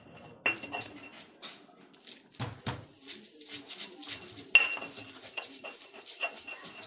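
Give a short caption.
Stone pestle pounding garlic cloves in a stone mortar (Indonesian cobek and ulekan), with repeated sharp knocks.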